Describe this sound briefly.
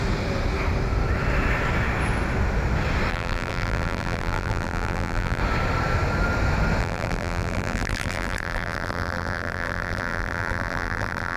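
Steady city street traffic noise.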